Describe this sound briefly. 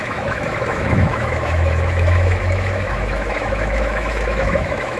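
Water pouring and splashing steadily into an aquaponics fish tank.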